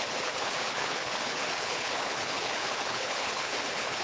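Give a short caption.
A single stream of water falling from a stone spout and splashing steadily into a shallow stone pool, a constant hiss of splashing water.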